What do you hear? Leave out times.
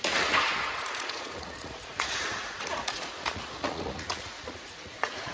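Sounds of play in a team match: scattered sharp knocks and thuds with shouted calls from players.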